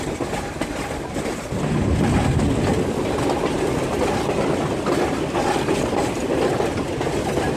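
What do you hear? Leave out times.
Passenger train rolling along the track, heard from an open-air car.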